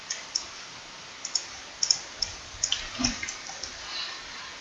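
Computer mouse clicking: a scattering of faint, irregular clicks over a near-silent room, with one soft low thump a little past three seconds in.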